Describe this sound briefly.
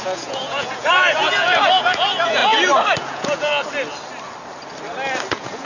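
Players on a soccer pitch shouting to one another, unintelligibly, during match play.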